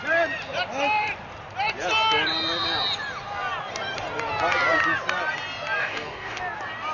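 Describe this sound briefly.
Many overlapping voices of spectators and players shouting and calling out across the field, with no single clear speaker.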